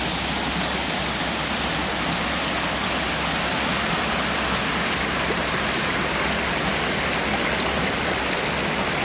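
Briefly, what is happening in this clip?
Shallow creek water rushing over stepped rock ledges and a small tiered cascade: a steady, even rushing.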